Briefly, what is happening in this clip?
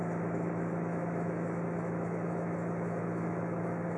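Steady drone inside a diesel railcar running at constant speed: an even low engine hum with running noise from the train, unchanging throughout.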